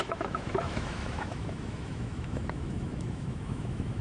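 Wood campfire crackling over embers: a few sharp pops in the first second, then occasional fainter pops over a steady low hiss of outdoor noise.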